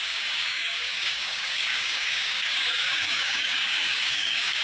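Steady hiss of an old recitation recording, with a few faint clicks and a sharper click about two and a half seconds in.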